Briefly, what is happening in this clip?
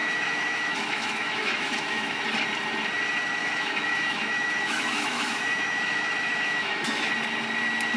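Nokka 400 RS wood chipper running steadily as its spiked power feed rollers pull in conifer branches, with a steady high whine and several sharp snaps of wood being chipped.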